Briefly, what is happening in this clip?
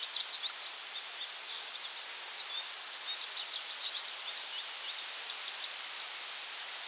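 Forest ambience: a steady high-pitched insect drone.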